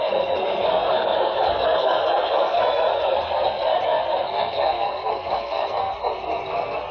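Model train rolling along its track, heard from a camera riding on the train: a steady running noise of the wheels on the rails and the small drive motor.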